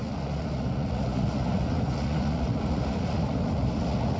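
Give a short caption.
Jet engines of a B-1B Lancer bomber running at high power with afterburners lit, a steady, loud noise that covers lows and highs alike.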